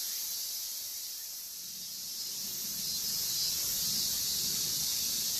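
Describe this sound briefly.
Steady, high-pitched chorus of insects shrilling in the vegetation.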